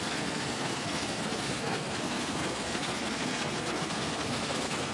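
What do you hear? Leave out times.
Waterfall: a steady, unchanging rush of falling water.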